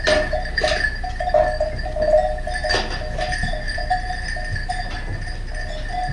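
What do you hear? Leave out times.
A flock of Merino sheep and lambs moving and feeding in a barn pen, with a few sharp knocks. A steady high ringing tone runs underneath.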